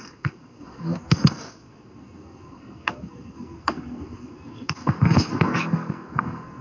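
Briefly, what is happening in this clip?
Scattered sharp clicks of a computer being worked, about a dozen spread unevenly with several in quick pairs, over a faint background hiss.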